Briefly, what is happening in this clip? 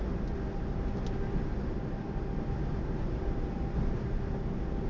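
Heavy lorry cruising on the motorway, heard from inside the cab: a steady engine drone with a constant hum over low road rumble.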